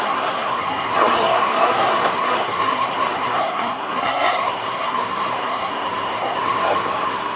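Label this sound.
road noise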